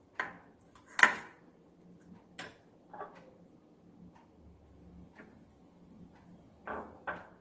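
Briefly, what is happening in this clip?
A steel spoon clicking and knocking against a plastic bowl while flour and water are stirred into a paste: a handful of separate light taps.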